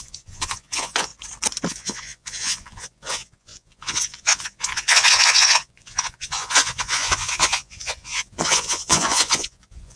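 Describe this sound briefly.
Stationery items being handled and packed into a zippered pencil case, with sharp clicks and taps as plastic pieces are picked up and set down.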